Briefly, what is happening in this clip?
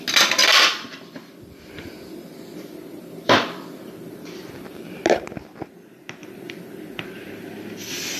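Handling noises at a tabletop.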